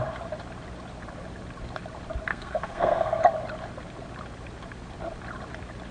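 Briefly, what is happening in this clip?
Underwater ambience picked up by a camera held under the sea while snorkeling.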